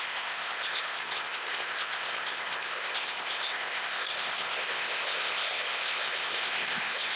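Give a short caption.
Bachmann OO gauge Class 90 model locomotive and its train running along the layout track.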